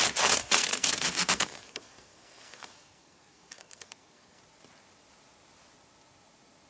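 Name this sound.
plastic bag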